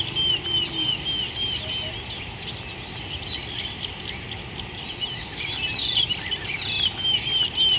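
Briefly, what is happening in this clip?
Birds chirping and calling in short, quick repeated notes, several at once, over a steady high insect drone.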